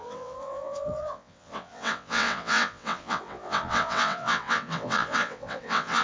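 Chickens and ducks in a coop calling in a quick run of short squawks and clucks, several a second. It opens with one long call that rises and then holds for about a second and a half.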